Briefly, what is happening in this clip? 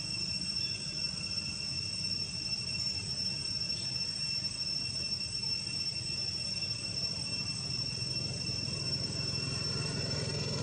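Outdoor background noise: a steady high-pitched whine over a low rumble.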